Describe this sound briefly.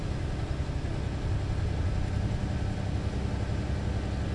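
Mercedes-Benz Citaro C2 LE city bus's diesel engine running steadily with an even low drone.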